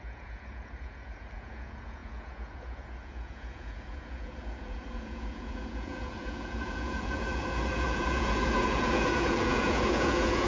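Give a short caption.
Coal train led by a Genesee & Wyoming GWU-class diesel locomotive.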